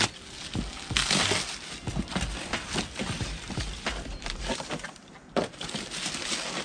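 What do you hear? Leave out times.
Parcel packaging being opened and handled by hand: an irregular run of rustling, crinkling and tearing.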